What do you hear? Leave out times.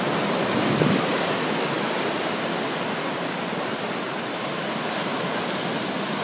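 Ocean surf breaking and washing up the beach: a steady rush of waves.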